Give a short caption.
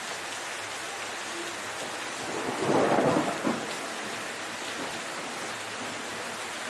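Steady rain falling on leafy foliage, an even hiss throughout.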